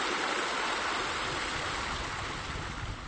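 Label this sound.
running water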